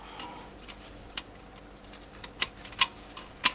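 A few sharp, irregularly spaced metal clicks as the center support retaining ring, a thin snap ring, is worked out of its groove inside a Ford AOD automatic transmission case.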